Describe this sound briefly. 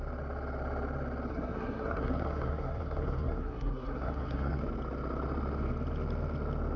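Off-road enduro motorcycle engine running as the bike rides a rough, rutted dirt track, fairly steady but easing off briefly a couple of times.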